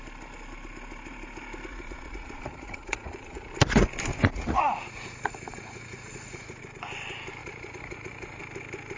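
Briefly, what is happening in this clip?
Dirt bike engine running at low speed, its pitch rising and falling with the throttle.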